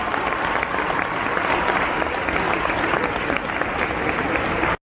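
Audience applauding after a floor routine, dense clapping that cuts off suddenly near the end.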